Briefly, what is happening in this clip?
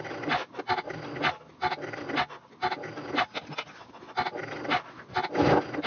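Janome Continental M7 Professional sewing machine stitching through layered quilting cotton and interfacing, first in short stop-and-go bursts.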